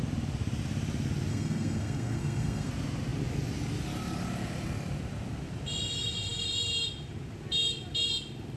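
Motorbikes running along a busy street, a steady engine rumble. Near the end a high horn sounds once for about a second, then twice briefly.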